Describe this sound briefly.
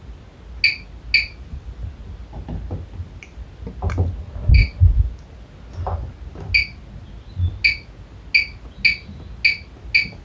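Bosch Serie 6 washing machine's control panel beeping: about twenty short, identical high beeps at irregular spacing, one for each button press or setting step. A few dull low thumps come between them.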